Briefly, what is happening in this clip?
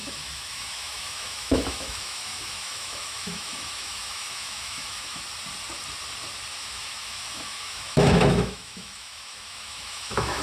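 Chopped mushrooms sizzling in melted butter in a frying pan, stirred with a wooden spatula.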